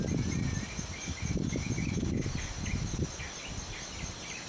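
Wind buffeting the microphone in gusts for the first three seconds or so, over a steady high trill of insects and scattered bird chirps.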